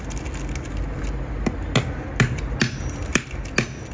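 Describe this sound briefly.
Irregular sharp taps and clinks of a hammer and small metal fittings during handwork on wooden loom shuttles: some quick runs of strikes, other knocks single and spread apart, over a steady low hum.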